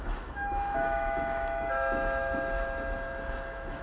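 Station public-address chime: three notes, each lower than the one before, entering in turn about half a second to a second apart and held together until they cut off near the end. It comes over the low noise of an electric multiple unit approaching the platform, and signals a train announcement.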